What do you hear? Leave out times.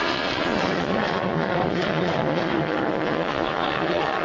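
Military fighter jet flying past, its engine noise a steady, thunderous rush with a faint shifting whine.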